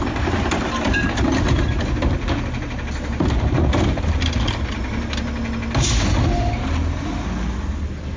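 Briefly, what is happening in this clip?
Automated side-loader garbage truck's diesel engine running.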